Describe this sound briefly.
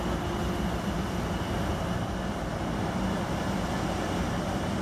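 Amtrak Pacific Surfliner passenger train passing, its F59PHI diesel locomotive pushing at the rear with a steady engine drone over the rumble of the bi-level cars.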